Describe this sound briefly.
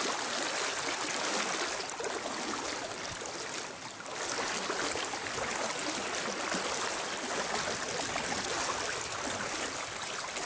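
Steady rush of river water, an even hiss with no rhythm.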